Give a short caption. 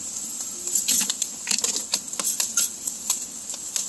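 Wood campfire crackling.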